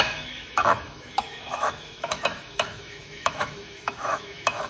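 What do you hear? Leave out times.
Steel spoon stirring and scraping grated coconut and greens around a metal kadai.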